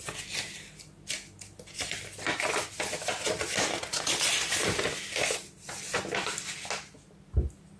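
Paper cards and envelopes being handled: irregular rustling and crinkling for about seven seconds, then a single soft thump about seven and a half seconds in.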